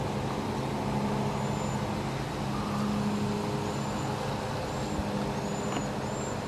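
Outdoor ambience: a steady low mechanical hum under an even background rush, with several short, high chirps scattered through it.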